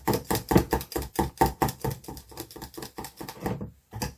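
A small metal spoon or whisk stirring mica colorant into soap batter in a small glass measuring cup, clicking quickly against the glass at about eight strokes a second. The stirring stops about three and three-quarter seconds in.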